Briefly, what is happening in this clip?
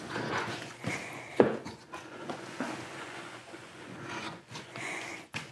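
A man breathing hard and straining while he pushes a heavy fully rigged kayak onto a wooden caster cart. The hull scrapes and knocks against the cart.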